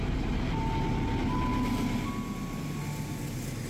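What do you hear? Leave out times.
A diesel locomotive-hauled passenger train passing through the station.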